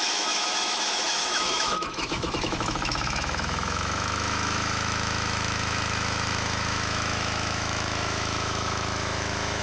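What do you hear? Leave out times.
Single-cylinder air-cooled Yanmar 186F-type diesel generator engine being started on its electric starter with the decompression valve open.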